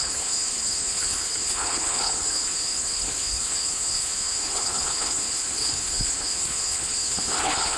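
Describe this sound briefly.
Insect chorus.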